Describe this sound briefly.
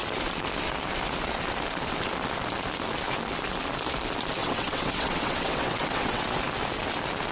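Heavy rain falling steadily: a dense, even hiss of drops on roofs, leaves and the wet ground.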